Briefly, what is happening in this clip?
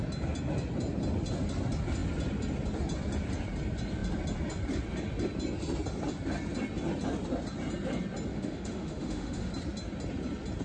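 Freight cars of a Union Pacific mixed freight train rolling past close by. Steel wheels on rail make a steady, loud rumble and rattle.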